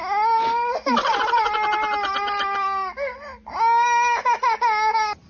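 A young child crying out in three long, drawn-out wails of fairly steady pitch. The middle wail lasts about two seconds.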